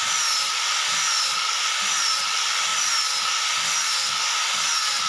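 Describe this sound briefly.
Electric angle grinder running steadily with an abrasive disc pressed onto a round hardwood slab, grinding the wood surface smooth. It makes a high motor whine that wavers slightly in pitch over the rasp of the disc on the wood.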